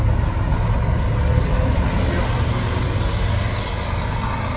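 Double-decker diesel coach driving past and pulling away, its engine a steady low drone under an even road hiss.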